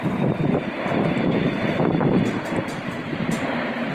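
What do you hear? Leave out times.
Jet engines of a Boeing E-3 Sentry AWACS, four-engined, flying low past: a dense, steady rumble with a faint high whine early on.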